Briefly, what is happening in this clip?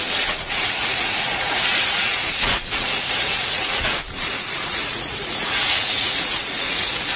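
Senfeng SF3015G fiber laser cutter cutting sheet metal: a loud, steady hiss of assist gas jetting from the cutting-head nozzle, with scattered short clicks.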